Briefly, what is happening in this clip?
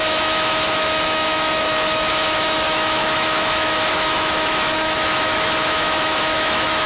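An RC flying wing's motor and propeller, heard from its onboard camera.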